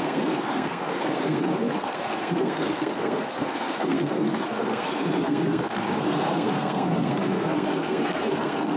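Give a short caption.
Wooden reindeer-drawn sled moving over snow: a steady rushing and crunching of the runners on the snow, pulsing unevenly.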